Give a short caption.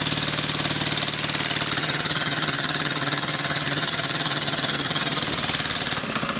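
A Doodle Bug mini bike's 97cc single-cylinder engine running steadily under throttle while its centrifugal clutch slips and heats up against the load.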